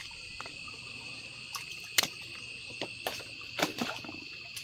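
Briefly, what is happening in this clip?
Steady chorus of insects with a constant high drone, broken by scattered sharp clicks and snaps as figs are picked off a tree trunk by hand.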